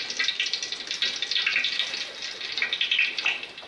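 Bay leaves sizzling and crackling in hot oil in an aluminium pot: a steady hiss full of small pops.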